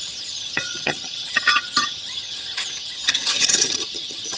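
Metal lid lifter clinking against a coal-covered cast-iron Dutch oven lid as the lid is lifted off, a few sharp ringing clinks. About three and a half seconds in comes a short scraping rattle as the lid, heaped with charcoal briquettes, is set down.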